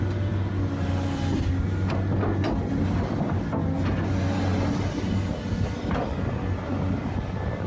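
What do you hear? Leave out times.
Tracked excavator's diesel engine running steadily under hydraulic load while it digs, with several sharp clanks and scrapes of the steel bucket biting into dirt and stones.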